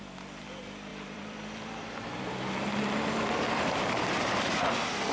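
Colt Starion sports car's engine running as it drives slowly up the lane, getting louder as it approaches, with tyre noise on the road surface. A single sharp knock about four and a half seconds in.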